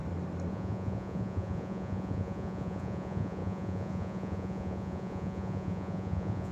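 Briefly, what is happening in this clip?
Scania N230UD double-decker bus's diesel engine droning steadily, heard inside the upper deck along with a haze of road and body noise.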